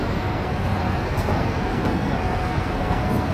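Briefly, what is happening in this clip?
DHC-6 Twin Otter floatplane's two turboprop engines heard from a distance as it comes in to land on the water: a steady low drone with a faint steady whine over it.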